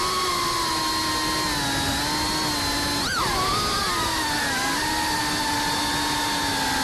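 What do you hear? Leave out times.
Geprc Cinelog 35 FPV drone's brushless motors and propellers whining in flight, heard from the onboard camera. The pitch wanders up and down with the throttle.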